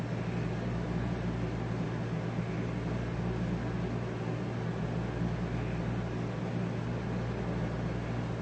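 Air conditioner running noisily: a steady low hum with an even hiss over it.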